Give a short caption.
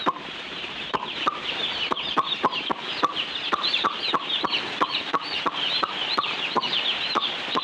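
A large flock of young chicks peeping continuously in a high chorus.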